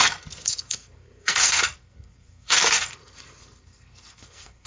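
Three short rustling bursts of a paper shop towel being handled and spread out, with a few light clicks of small steel knife parts being picked up.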